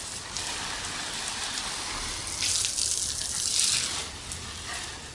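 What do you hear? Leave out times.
Water jetting from a garden hose and splashing onto plants and stone paving, a hissing spray that swells and fades in several long spells.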